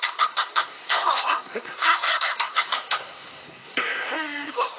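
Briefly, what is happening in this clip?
White domestic goose honking in long, rapid runs with only short breaks, a back-and-forth series of calls directed at a person standing close by.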